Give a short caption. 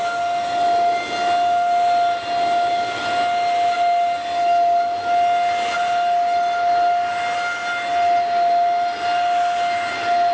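Alfawise SV-829 700 W handheld vacuum cleaner running as its floor brush is pushed over carpet: a steady, loud high-pitched motor whine.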